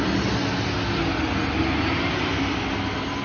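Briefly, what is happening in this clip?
City bus approaching and driving past close by: a low engine hum and tyre rush growing louder to a peak as it goes past.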